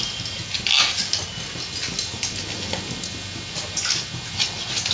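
A knife trimming the brown crust off a slice of white bread on a steel plate: faint scraping with a few light clicks of the blade, the loudest about a second in.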